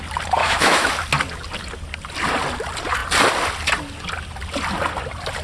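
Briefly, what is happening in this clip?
Muddy ditch water being bailed with a large metal basin.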